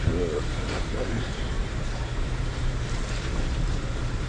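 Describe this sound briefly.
Outdoor street ambience: a steady low rumble of road traffic and vehicles, with people talking in the background and scattered light clicks.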